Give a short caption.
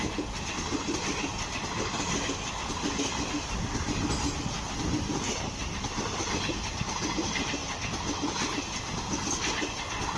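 Express passenger train hauled by a WAP-4 electric locomotive running through a station at speed without stopping.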